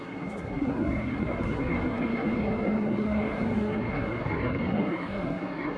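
Jet aircraft engines: a loud, steady roar with a high whine held over it.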